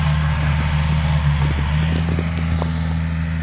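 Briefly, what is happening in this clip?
Two-wheel hand tractor's engine running steadily as it tills the dry field.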